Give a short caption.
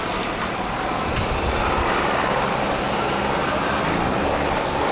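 Small boat's engine running steadily, a low hum.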